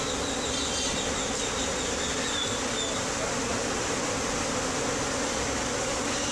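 Many honey bees buzzing in a steady, continuous hum around an opened hive.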